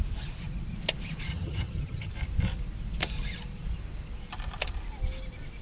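Open-air ambience at the water's edge: a steady low wind rumble on the microphone, broken by a few sharp isolated clicks spaced a second or more apart.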